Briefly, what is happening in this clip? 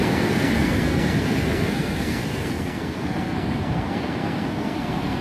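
Sea surf breaking on a rocky shoreline: a continuous rushing wash that swells and eases as each wave comes in, with some wind on the microphone.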